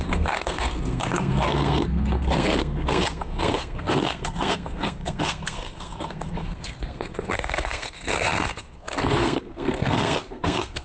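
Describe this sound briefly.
Frozen ice coated in buckwheat powder being bitten, crunched and chewed close to a clip-on microphone. The result is a dense, irregular run of crackles and crunches, with scraping as the frosty blocks are handled in a plastic tub.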